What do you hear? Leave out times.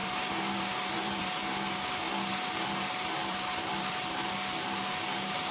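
CNC machining center milling a metal block with a high-performance end mill: a steady cutting hiss with a faint steady hum beneath.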